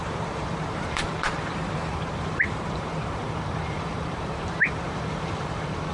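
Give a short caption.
Canada geese calling over a steady low hum.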